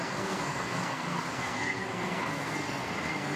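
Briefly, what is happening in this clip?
A pack of two-stroke racing kart engines running hard as the karts pass, several engine notes at once, their pitch rising and falling through the corners.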